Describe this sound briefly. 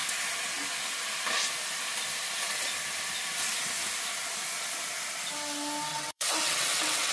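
Steady sizzling hiss of food cooking in a pot over a wood fire, with a few brief louder surges.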